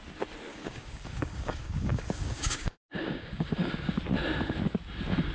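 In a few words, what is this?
footsteps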